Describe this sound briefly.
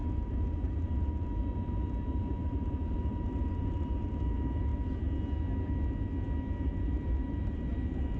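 Airbus A321neo jet engines heard from inside the cabin, running steadily at low thrust before takeoff power: a deep rumble with a constant high whine.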